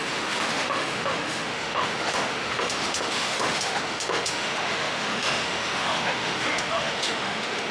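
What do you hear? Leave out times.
Food-stall kitchen work: irregular sharp knocks and clinks of utensils as duck is cut and broth is ladled, over a steady hiss and background voices.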